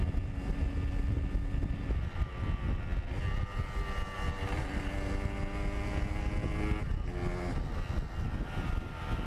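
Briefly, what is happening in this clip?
Yamaha RX-King's single-cylinder two-stroke engine running under way, its pitch holding, climbing and dropping with throttle and gear changes. Heavy wind rumble on the microphone underneath.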